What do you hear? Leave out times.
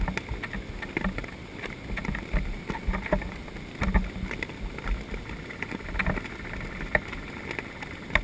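Underwater ambience picked up by a submerged camera: faint steady water noise with scattered soft clicks and knocks.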